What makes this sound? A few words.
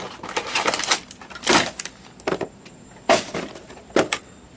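card pack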